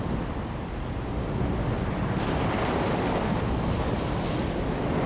青岐, Lieyu Township - Sound of the waves
Sound of the waves
Zoom H2n MS +XY
福建省, Mainland - Taiwan Border, 4 November 2014, ~12:00